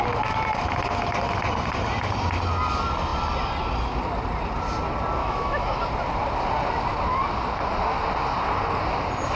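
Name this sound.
clapping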